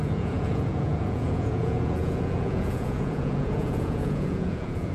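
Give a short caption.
Hino Blue Ribbon City Hybrid bus running along the road, with steady engine and road noise as heard inside the cabin.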